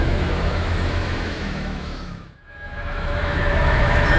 Zhongzheng District, Keelung - soundwalk
Walking through the small streets, Traditional temple festivals, Sony PCM D50 + Soundman OKM II